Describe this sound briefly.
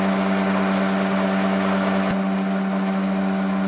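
Bench drill press motor running with a steady hum while a twist bit bores through a steel knife blade, cutting curled steel chips.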